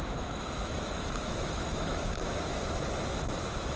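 Steady low rumble of a moving car heard from inside, with wind noise on the microphone. A faint brief click about two seconds in.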